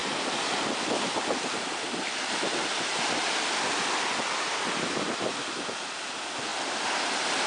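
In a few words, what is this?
ocean waves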